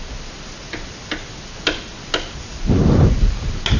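A series of sharp, irregularly spaced clicks, about six in four seconds, with a short low rustle about three seconds in.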